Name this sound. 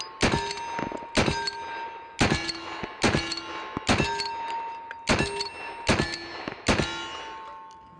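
gunshots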